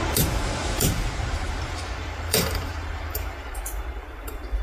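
Three sharp metallic clicks, each a single strike, as the steel spring bar of a Ford flip-key fob is worked out with hand tools, over a steady low hum.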